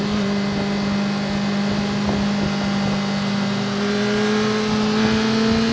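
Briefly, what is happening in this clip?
Sport motorcycle engine heard from on board at speed, with wind rushing past.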